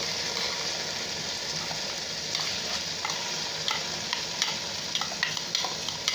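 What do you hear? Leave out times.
Chopped onions and tomato paste sizzling in hot oil in a pot, with a metal spoon clicking and scraping against the pot as it is stirred.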